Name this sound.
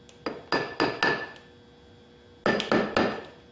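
rapping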